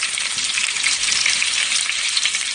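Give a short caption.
Skin-on fish pieces frying in hot oil in a pan.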